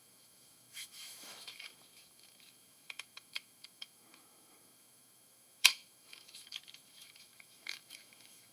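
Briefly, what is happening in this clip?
Plastic joints and panels of a Reboost MP-54 Transformers Masterpiece figure clicking and snapping as it is transformed by hand: scattered sharp clicks.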